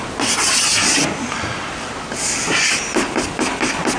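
Chalk on a blackboard: a long scratchy stroke about half a second in, another scratch a couple of seconds later, then a quick run of short chalk taps and ticks as small letters are written.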